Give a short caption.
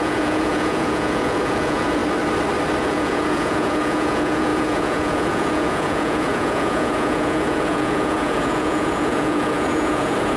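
ICE 3 (class 406) high-speed electric train pulling away from the platform: a steady rail rumble with the whine of its traction electrics.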